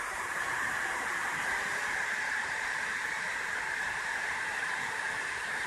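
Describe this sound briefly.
Corded electric drill running steadily, its small abrasive disc grinding against the copper base of a CPU water block as it is lapped.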